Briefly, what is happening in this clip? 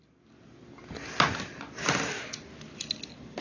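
Handling noise: rustling and a few sharp clicks and knocks as a phone is moved around close to the microphone.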